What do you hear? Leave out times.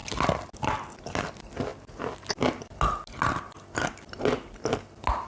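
Chalk coated in paste being bitten and chewed.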